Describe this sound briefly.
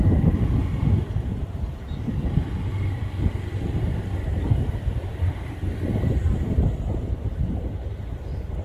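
Wind buffeting the phone's microphone, an uneven low rumble over faint street sound.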